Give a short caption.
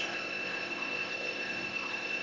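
Skywatcher NEQ6 equatorial mount's right-ascension stepper motor and stock gear drive slewing under load: a steady whine of several tones.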